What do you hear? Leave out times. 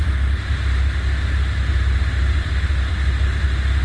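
Steady rush of wind on the microphone over the low drone of a microlight trike's engine, heard from the open cockpit as it descends towards the runway.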